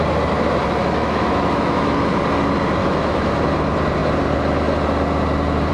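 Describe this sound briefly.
Volvo A35D articulated dump truck's diesel engine running, its pitch rising and falling as the truck moves.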